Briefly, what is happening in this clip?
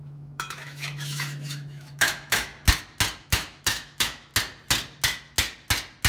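Wooden mallet striking a steel embossing taper to emboss sheet steel over a steel swage block.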